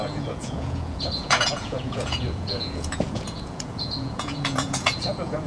07.05.2009 das Restaurant auf dem Petersberg schliesst, letzte Gäste. Im Hintergrund ist das Rauschen der 200m unterhalb gelegenen Stadt Königswinter zu hören.
Große Bedeutung für die deutsche Nachkriegsgeschichte erlangte der Berg als Sitz der Alliierten Hohen Kommission, die sich aus den höchsten Vertretern der Siegermächte in Deutschland nach dem Zweiten Weltkrieg zusammensetzte und von 1949 bis 1955 bestand.
Restaurant Petersberg, closing time, last guests talking, background noise of city Königswinter 200m below. After World War II the Hotel Petersberg became the seat of the Allied High Commission for Germany. The Occupation Statute was issued here on September 21, 1949. Several weeks later, November 22, 1949, the Petersberg Agreement was signed between Chancellor Adenauer and the Western Allies. The Allied High Commission resided on the Petersberg until 1955, when West Germany gained its sovereignty.
Königswinter, Germany